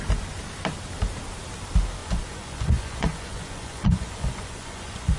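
A few faint, sharp clicks from a computer mouse and keyboard, roughly every second or two, with soft low thumps between them over quiet room tone, as code is pasted into an editor.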